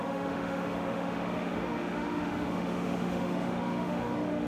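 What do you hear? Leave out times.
Engine-driven Frick circular sawmill running steadily, a constant engine drone.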